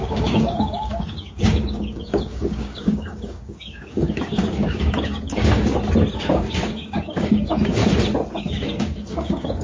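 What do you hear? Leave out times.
Young chicks peeping in rapid high chirps, with a hen's lower clucking in two long stretches and scattered small clicks of pecking and scratching.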